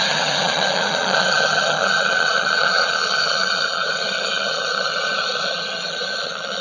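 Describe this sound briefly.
Jakadofsky gas turbine of a Len Mount Scout scale radio-controlled helicopter running with a steady high whine and rush, mixed with the rotor, slowly fading as the helicopter flies away.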